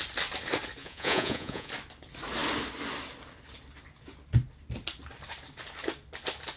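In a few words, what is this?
card pack wrapper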